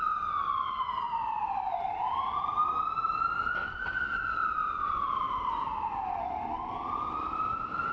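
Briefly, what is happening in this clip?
Ambulance siren in a slow wail.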